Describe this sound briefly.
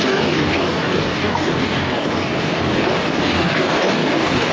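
Wind rushing across the microphone with waves washing against the jetty rocks, a steady noise.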